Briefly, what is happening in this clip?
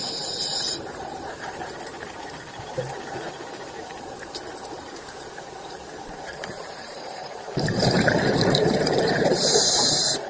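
Scuba diver breathing through a regulator underwater.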